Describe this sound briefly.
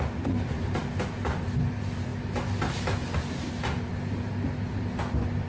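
Chef's knife slicing siling labuyo (bird's eye chilies).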